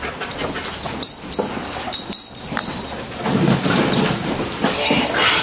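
A dog searching among cardboard boxes: scattered light knocks and clicks as the boxes are nudged, with a brief high whine near the end.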